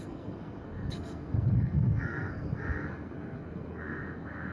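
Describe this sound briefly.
Crows cawing off and on.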